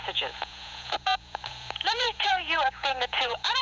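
A person talking in a thin, narrow voice, as though through a telephone line, over a steady low hum.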